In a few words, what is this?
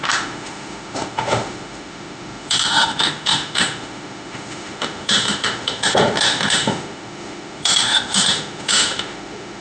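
metal parts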